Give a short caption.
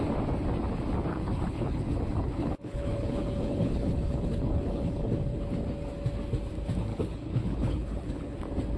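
Passenger train running at speed, heard from an open coach doorway: steady rumble and rattle of the wheels on the rails, with a steady hum.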